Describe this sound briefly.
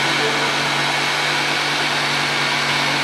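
Hyundai J800 corded jigsaw running steadily while its blade cuts a curve through a 20 mm wooden board.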